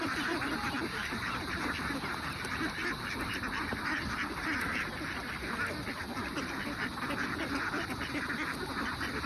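A large flock of domestic ducks quacking and chattering continuously, many calls overlapping at a steady level.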